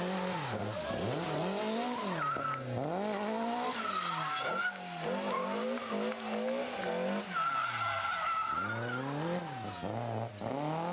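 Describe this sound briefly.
BMW E30 rally car's engine revving up and down over and over as it drifts and spins its rear tyres on tarmac.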